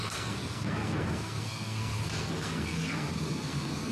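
Combat robots fighting in the arena: a steady low hum with a sharp bang about a second in and a few lighter knocks as the robots hit each other and the arena wall.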